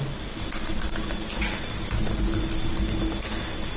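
Typing on a computer keyboard: a run of irregular key clicks as a terminal command is edited and entered.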